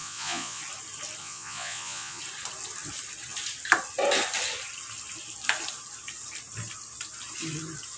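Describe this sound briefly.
Spatula scraping food off a plate into a wok and stirring pieces in a simmering tomato sauce: scattered clicks and scrapes over a steady hiss of the bubbling sauce.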